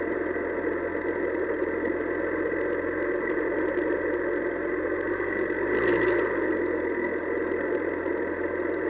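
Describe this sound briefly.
A Honda CL175's small air-cooled parallel-twin engine running steadily.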